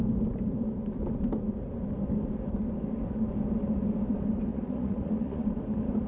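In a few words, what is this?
wind noise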